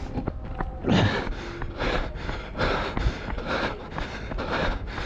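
A runner's hard breathing close to the microphone while running, in rhythmic gusts about twice a second, with low footfall thumps underneath.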